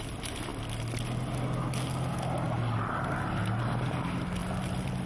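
Cars driving slowly on a snow-covered road: a low engine hum that shifts slightly in pitch, with tyre noise through the snow swelling midway.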